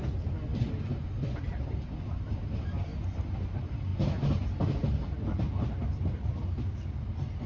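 Inside a moving train carriage: a steady low rumble, with clicks and knocks from the wheels running over the rails, most of them about four and a half seconds in.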